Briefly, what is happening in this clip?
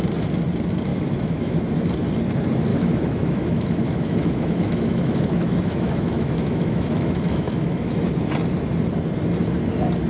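Cabin noise of an Airbus A380 on its takeoff roll.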